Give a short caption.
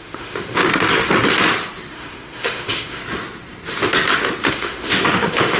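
Stiff brown paper crinkling and rustling in irregular bursts as a cat scrambles about inside a paper tunnel.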